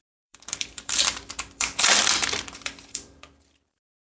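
Foil booster-pack wrapper crinkling and tearing as it is opened, a run of rustles lasting about two and a half seconds, loudest near the middle.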